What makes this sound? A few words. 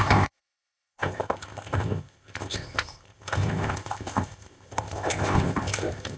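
boat engine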